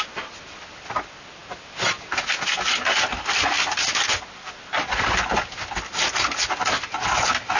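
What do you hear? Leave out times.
A hand scraper dragged over a wooden coffee tabletop, scraping off the splintered remains of its old surface.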